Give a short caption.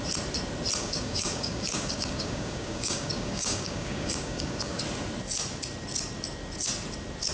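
Grooming scissors snipping through a poodle's curly coat.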